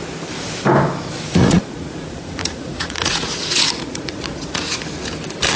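Printed iron-on clothing label peeled off its backing strip by hand: short crackly peeling and rustling, twice, after a couple of soft handling thumps about half a second in.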